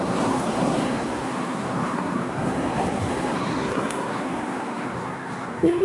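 Steady, even hiss of noise with one sharp click about four seconds in.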